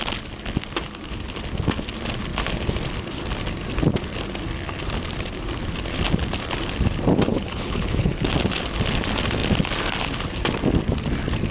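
Wind buffeting the microphone of a camera carried on a moving bicycle, a low rumble, with scattered short clicks and knocks throughout; the rumble grows louder near the end.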